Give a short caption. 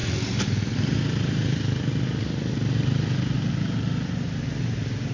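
Motorcycle and car engines running at low speed in a slow-moving queue of traffic, a steady low hum.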